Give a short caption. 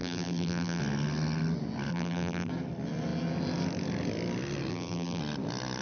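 Several quad-bike (ATV) engines racing, revving up and down repeatedly as the machines go round the ice track.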